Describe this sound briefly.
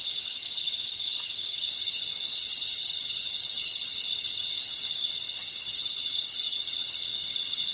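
Chorus of night insects.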